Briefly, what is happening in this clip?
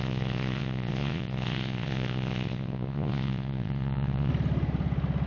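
Small boat engine running steadily as it pushes a narrow canoe through the water.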